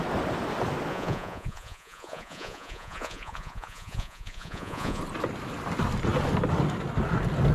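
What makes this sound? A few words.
rapids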